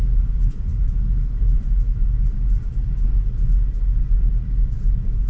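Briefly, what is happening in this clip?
A steady low rumble with faint, scattered clicks over it.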